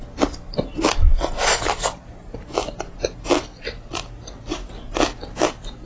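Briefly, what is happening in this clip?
Close-miked chewing of crunchy food, a quick irregular run of sharp crunches.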